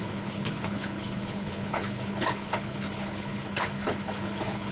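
Light, irregular clicks of buttons being pressed on a set-top receiver and a TV remote, the clearest about two and three and a half seconds in, over a steady low electrical hum.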